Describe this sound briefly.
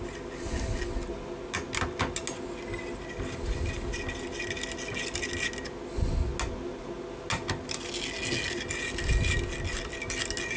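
Scattered faint clicks, taps and small knocks of hands and a screwdriver working at the metal heatsink on an iMac's graphics card, with a few sharp clicks and soft knocks among them.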